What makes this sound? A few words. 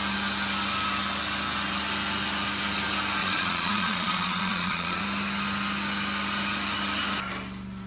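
carpet extractor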